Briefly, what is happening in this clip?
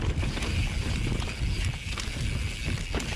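YT Capra full-suspension mountain bike rolling down a dirt trail: tyre noise over the ground as a steady low rumble, with frequent sharp clicks and rattles from the bike.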